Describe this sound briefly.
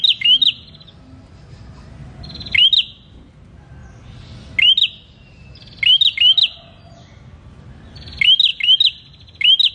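A caged prenjak calling loudly and steadily.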